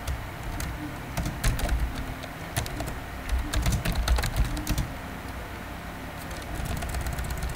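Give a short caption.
Typing on a computer keyboard: irregular keystroke clicks in quick runs broken by short pauses.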